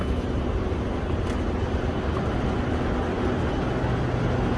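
Steady rushing noise with a constant low hum: the ambience of a railway station platform. A faint click comes about one and a half seconds in.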